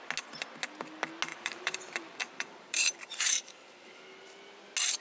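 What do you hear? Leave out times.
Shovel blade scraping and knocking on an asphalt court as caked dirt and grass are pried up: many short clicks and scrapes.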